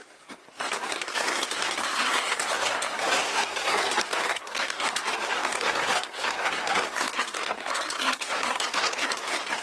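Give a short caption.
Clear plastic sheeting over a doorway crinkling and rustling as it is pulled aside and bunched up by hand.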